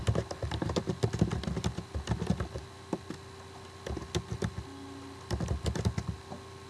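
Typing on a computer keyboard: quick runs of key clicks as an email address is entered, a pause about two and a half seconds in, then two shorter runs as a password is typed.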